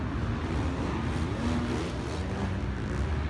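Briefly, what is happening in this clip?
Several 450-class four-stroke motocross bikes racing around an indoor arenacross dirt track, their engines running continuously. A public-address voice runs underneath.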